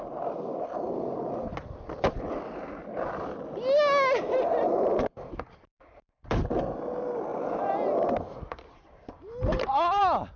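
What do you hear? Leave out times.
Skateboard wheels rolling on smooth asphalt, broken by sharp pops and clacks of the board on ollies and landings.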